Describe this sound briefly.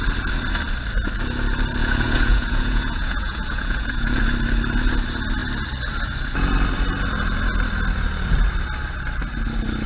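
BMW R1200 GS Adventure boxer-twin engine running as the motorcycle is ridden off-road over rough grassland, its pitch rising and falling with the throttle.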